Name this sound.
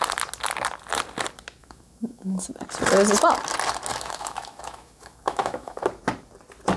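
plastic packaging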